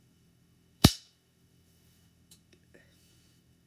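A single sharp, loud clap-like impact close to the microphone about a second in, then a few faint clicks.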